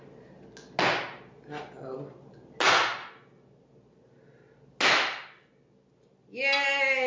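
Inverted metal bundt pan being knocked by hand to loosen the cake inside: four sharp knocks a second or two apart, with a few lighter taps between. About six and a half seconds in comes a long vocal exclamation that falls in pitch as the pan comes free.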